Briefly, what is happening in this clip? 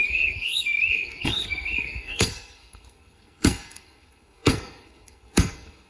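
Wood being worked by hand: a short high warbling whistle.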